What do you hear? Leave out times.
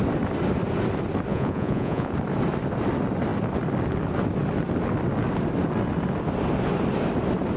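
Steady rush of wind and road noise from a moving vehicle, with no engine note standing out.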